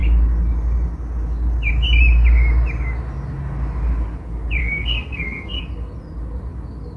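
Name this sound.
bird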